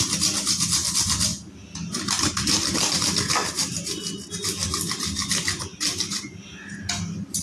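A whole nutmeg being grated on a small metal hand grater: quick, faint rasping strokes in two runs of about two seconds each, then a few scattered strokes.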